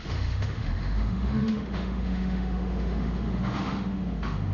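Forklift engine running steadily, rising slightly in pitch about one and a half seconds in. A brief hiss comes about four seconds in.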